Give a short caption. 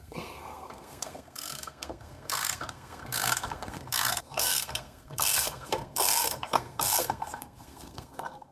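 Socket ratchet clicking in long runs of quick clicks as the nuts holding a master cylinder to the brake booster are loosened and spun off.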